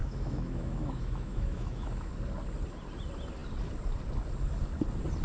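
Cast net being hauled in by its rope out of a shallow trench: faint rustling and light knocks, a few of them near the end, over a steady low wind rumble and a thin steady high whine.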